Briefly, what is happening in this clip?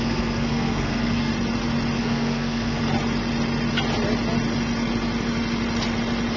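Vehicle engine running steadily at constant speed, driving the hydraulics of a TFC 3500 Versus forestry crane as its boom is moved, with a steady low hum.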